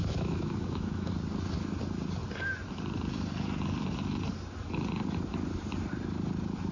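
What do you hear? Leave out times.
Senior brown tabby cat purring while being stroked.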